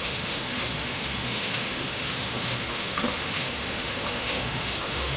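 Chopped onion, green chillies and ginger-garlic paste sizzling steadily in hot oil in a non-stick pan, stirred with a wooden spatula scraping across the pan.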